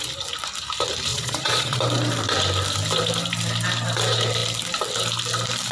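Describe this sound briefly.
Dried anchovies sizzling as they fry in hot oil in a wok, stirred with a metal spatula that scrapes the pan and clacks sharply against it several times.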